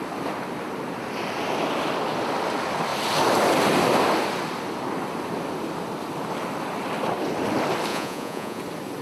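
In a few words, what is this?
ocean waves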